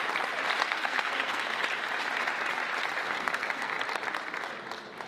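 Audience applauding steadily, a dense clapping that fades near the end.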